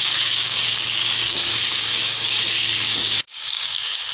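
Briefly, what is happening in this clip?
Cubed potatoes, and later pointed gourds, frying in hot oil in an aluminium kadai and stirred with a metal spatula.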